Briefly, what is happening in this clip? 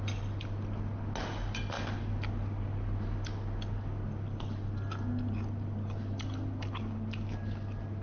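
Eating sounds: chopsticks and cutlery clicking and scraping on ceramic plates, with chewing.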